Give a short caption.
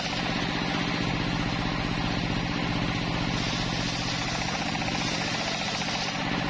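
Engine-driven home-built circular sawmill running steadily, its engine drone constant.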